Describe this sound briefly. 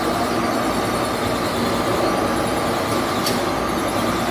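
Metal-turning engine lathe running steadily, a thin steady whine over the motor and gear noise.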